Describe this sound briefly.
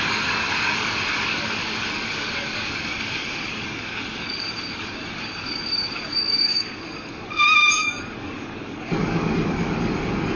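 An LDH diesel-hydraulic locomotive hauling a regional passenger train into the station.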